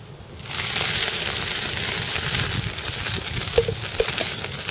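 Pineapple juice poured over chicken on a grill grate sizzling and crackling as it drips onto the hot coals of the fire, starting suddenly about a second in, with a few sharper pops.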